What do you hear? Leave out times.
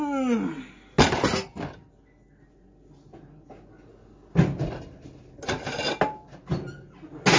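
Knocks, clatter and rustling from kitchen handling.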